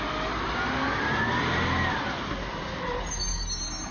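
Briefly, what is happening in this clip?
New Way Sidewinder automated side-loader garbage truck working: the engine runs throughout and the air brakes hiss several times.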